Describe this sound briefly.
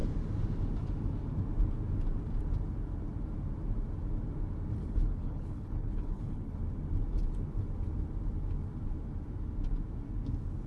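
A car driving on a city road.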